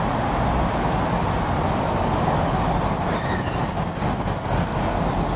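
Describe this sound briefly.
Coal tit singing.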